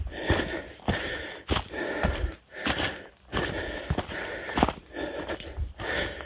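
Footsteps crunching on dry eucalypt leaf litter and dirt along a bush walking track, at a steady walking pace of about one step a second.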